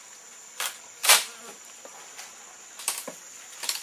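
A steady high-pitched insect buzz, broken by about five short sharp clicks and rustles, the loudest about a second in.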